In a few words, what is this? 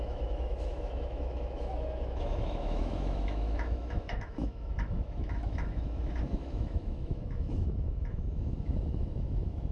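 dump truck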